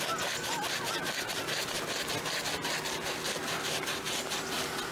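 Paintbrush scrubbing bitumen roof coating into gritty mineral roofing felt: quick back-and-forth scratchy strokes, about three or four a second, that die away after about three seconds.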